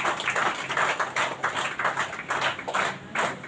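Audience applause: many hands clapping, dense at first and thinning to a few scattered claps near the end.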